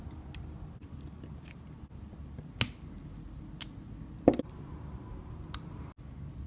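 A few sharp snaps and clicks as thin cured resin flash is trimmed and broken off a cast resin dinosaur model, the loudest about two and a half seconds in.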